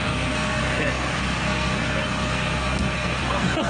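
Steady hum of an inflatable arena's air blower running continuously. A single sharp knock comes about three seconds in, and laughter starts near the end.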